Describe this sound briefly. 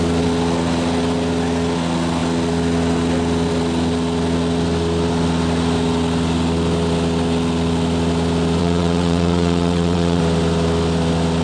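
Piston engine and propeller of a high-wing light aircraft running steadily, heard from inside the cabin as an even drone that does not change.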